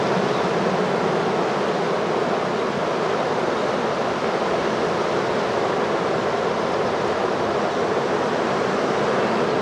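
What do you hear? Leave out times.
Oder river in flood, its fast brown water rushing and churning past the bridge piers, embankment walls and a snag of branches: a steady, unbroken rush of water.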